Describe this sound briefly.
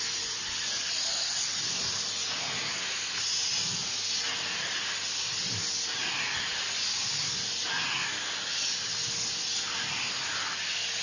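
Numatic James vacuum cleaner switched on: the motor runs up at once and holds a steady rushing hiss of air while the floor tool is worked over carpet.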